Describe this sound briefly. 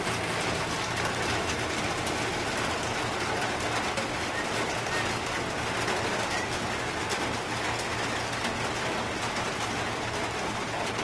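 Steady rain falling: an even hiss of drops with small scattered ticks.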